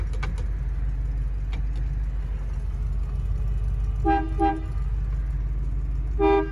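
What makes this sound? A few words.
car engine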